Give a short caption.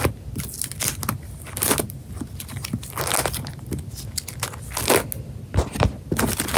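Plastic sleeve pages of a trading-card binder being turned one after another.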